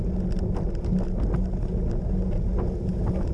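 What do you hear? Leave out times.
Steady rumble of a cyclocross bike ridden hard over rough off-road ground, with many small rattles and knocks.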